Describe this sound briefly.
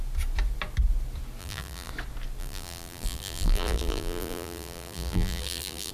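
Handling noise from a mini PC's bottom cover being fitted and set down on a work mat, with small screws picked up.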